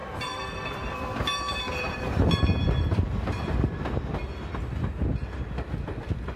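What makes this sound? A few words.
steam train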